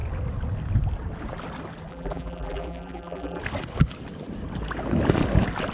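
A hooked steelhead thrashing and splashing in shallow river water as it is landed at the bank, with the splashing loudest about four and a half to five and a half seconds in.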